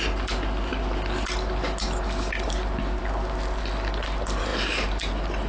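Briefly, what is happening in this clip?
A person chewing a mouthful of piri piri chicken tortilla wrap, with wet mouth sounds and small clicks.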